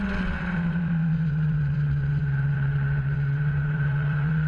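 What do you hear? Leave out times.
A motorcycle engine running at track speed.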